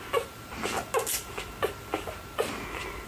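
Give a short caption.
Newborn puppies squeaking and whimpering while nursing.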